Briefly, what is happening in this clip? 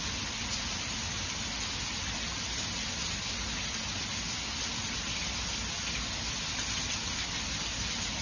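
Steady rain falling on open water and grass: an even, continuous hiss.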